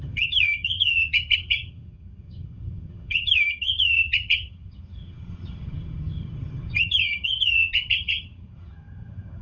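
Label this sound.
thrush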